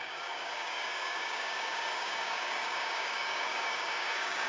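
Electric heat gun switched on and blowing steadily, its fan noise building over the first second and then holding even.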